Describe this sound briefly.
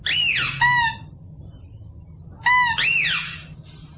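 Mouse-deer lure call.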